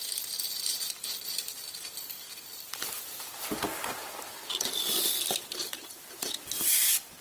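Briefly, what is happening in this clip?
Plastic Lego Ninjago spinners whirring as they spin on a hard tabletop: a steady high whir with scattered small clicks and knocks.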